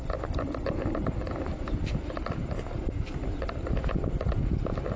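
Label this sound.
footsteps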